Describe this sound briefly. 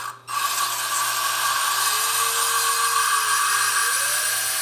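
Power drill spinning a valve by its stem against its seat in a 2001 Kawasaki KLR 650 cylinder head, with a steady whirring grind as it cleans corrosion off the valve.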